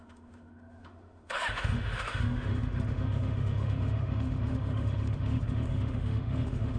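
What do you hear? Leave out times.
Yamaha XJ600N's air-cooled inline-four engine starting through a Delkevic stainless-steel aftermarket exhaust with its baffle tube fitted.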